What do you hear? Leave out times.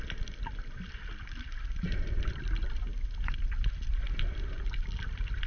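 Water heard underwater.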